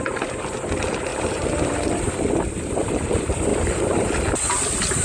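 Mountain bike descending a dirt forest singletrack: tyres rolling over dirt and roots, with the bike rattling steadily and many small knocks.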